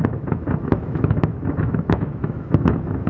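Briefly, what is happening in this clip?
Fireworks display at its finale barrage.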